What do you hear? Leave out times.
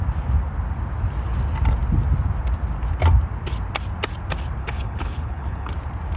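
Split hardwood logs knocking and clunking as they are handled and laid into a steel firebox, with scattered rubbing and shuffling. A steady low rumble lies underneath.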